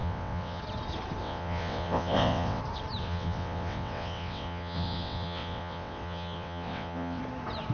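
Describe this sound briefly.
A horse's hooves thudding dully in the sand of a riding arena as it trots and canters under a rider. A few sharp clicks stand out.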